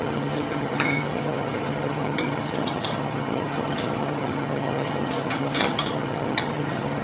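Wooden chopsticks tapping and scraping against a stainless steel bowl while turning a pork roast in sauce: scattered sharp clicks, one with a brief metallic ring about a second in, and a quick cluster of taps about five and a half seconds in. A steady low hum runs underneath.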